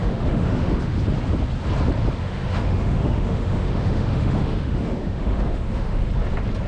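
Wind buffeting the microphone over a small open boat under way: a steady low rumble from the outboard motor and water rushing along the hull.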